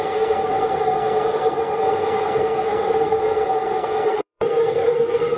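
Home-made compressed-air spray oil burner running at full flame: a steady roar carrying a constant droning tone. The sound cuts out for a split second about four seconds in, then carries on unchanged.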